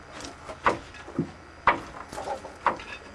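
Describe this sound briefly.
Wooden frame handloom at work.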